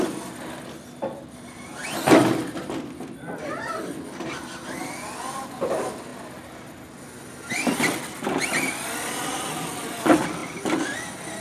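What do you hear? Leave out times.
A radio-controlled monster truck's motor whining, rising and falling as it is throttled, broken by several sharp thuds and clatters as the truck lands jumps and flips on the carpeted track.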